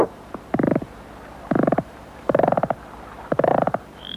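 A toad croaking four times, about a second apart, each croak a quick rattle. Two short, lower hoots come just before, and near the end a high, slightly rising whistle starts repeating.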